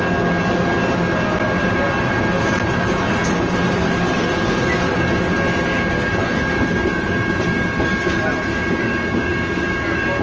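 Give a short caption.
Stainless-steel passenger cars of a long circus train rolling past, steel wheels running on the rails, with a steady high whine over the rumble.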